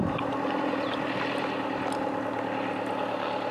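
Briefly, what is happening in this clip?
Steady low droning hum like a distant motor engine.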